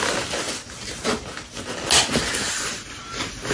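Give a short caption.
Fabric of an Exo Mountain Gear K3 6400 backpack rustling and crinkling as it is packed, its straps and pockets handled, with a few sharp clicks and knocks scattered through.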